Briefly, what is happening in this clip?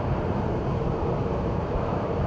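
Boeing 737-800 jet engines (CFM56) running with a steady, even roar.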